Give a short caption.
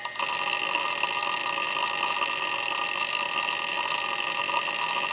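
Seagate Medalist ST31276A IDE hard drive running with a steady spindle whine.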